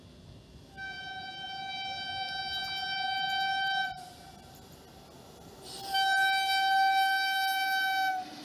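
Electric locomotive horn sounding two long single-pitched blasts, the first about three seconds long and growing louder, the second about two and a half seconds. The rumble of an approaching train builds near the end.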